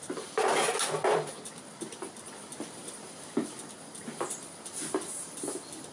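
Model hot-air (Stirling) engine built after Roland Reichelt's 'Barock' design, running on its spirit burner with the belt-driven model workshop in tow; its moving parts give light, irregular ticks and clicks. A louder two-part clatter comes about half a second in.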